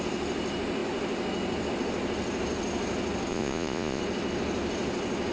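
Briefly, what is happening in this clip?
Computerized quilting machine running, its single sewing head stitching a diamond pattern across the quilt: a steady, continuous mechanical whir with a constant low hum underneath.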